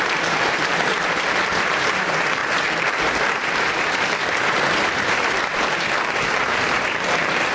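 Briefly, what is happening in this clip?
Audience applauding steadily and loudly, a dense continuous clapping.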